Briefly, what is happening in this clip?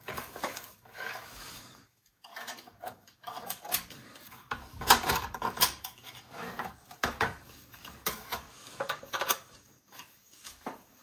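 Sheet-metal cover of a Macintosh II power supply being pried off with a screwdriver: scattered clicks, scrapes and metal rattles.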